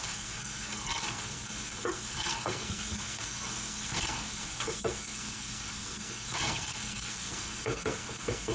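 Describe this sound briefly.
A steady hiss in a kitchen, with scattered clinks and taps of cookware and utensils.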